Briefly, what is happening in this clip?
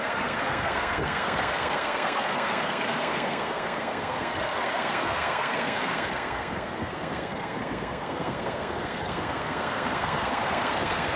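A train passing through a station at speed.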